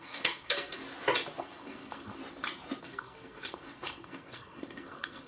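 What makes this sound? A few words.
clicks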